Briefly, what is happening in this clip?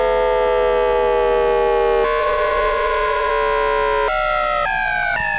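Inverter whine of the MBTA 1800 Series' General Electric two-level GTO-VVVF traction drive under electric braking, recorded by inductor pickup: a chord of steady tones that slowly falls in pitch as the train slows. The chord jumps in steps as the synchronous PWM shifts from advanced multi-pulse into 15-pulse mode.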